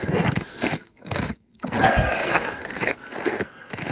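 Footsteps crunching in packed snow, irregular, with a short pause between them partway through.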